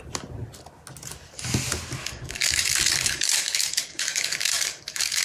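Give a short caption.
Square-1 puzzle being turned fast.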